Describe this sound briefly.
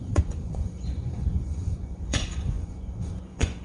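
Steel shovel scraping and grinding through hard clay soil.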